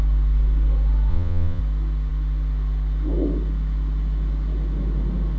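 A steady low hum, with a faint brief sound about three seconds in.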